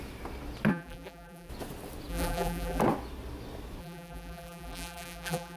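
Kittens playing with a toy dangled on a string: scattered soft taps and a few sharper knocks, the loudest about half a second in and just past two and a half seconds in, over faint room tone.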